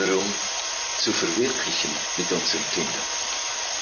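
A voice speaking a few short, quiet phrases over a steady hiss of background noise.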